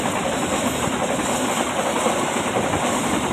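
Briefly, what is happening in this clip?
Diesel-hauled container freight train passing close by at speed.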